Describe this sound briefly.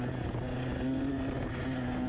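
Dirt bike engine at racing speed, heard from a helmet-mounted camera.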